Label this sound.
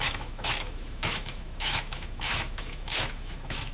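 ratchet screwdriver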